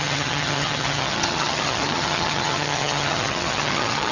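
Water gushing out of water slide run-outs into a pool, a steady loud rush of churning water with a low hum that comes and goes.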